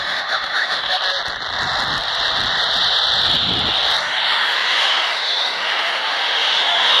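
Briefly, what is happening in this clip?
The FM downlink of the AO-91 amateur radio satellite, heard through a Baofeng handheld's speaker as loud static hiss.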